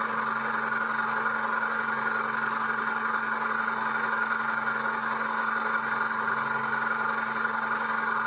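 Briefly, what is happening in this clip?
Electric oil extractor pump running with a steady, even hum, sucking engine oil up through a thin tube for a topside oil change.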